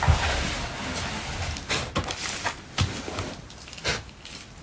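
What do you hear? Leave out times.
Shoji paper and tape being handled and torn.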